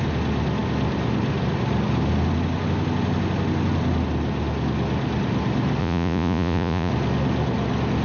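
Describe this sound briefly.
Supercharged V8 in a Chevy Silverado, fitted with an LT4 blower and a new cam, idling steadily on a fresh tune.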